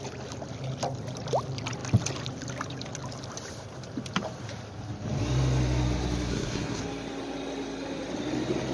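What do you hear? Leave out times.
Outboard motor running steadily, pushing a metal flat-bottom boat loaded down with carp.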